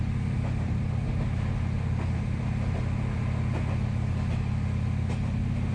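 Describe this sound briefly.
KiHa 40-series diesel railcar heard from inside while running at speed: a steady diesel engine drone under power over wheel-on-rail noise.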